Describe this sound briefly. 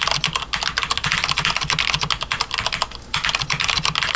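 Continuous fast typing on a Compaq-branded Cherry G80-11800 mechanical keyboard with tactile MX Brown switches and thick PBT keycaps.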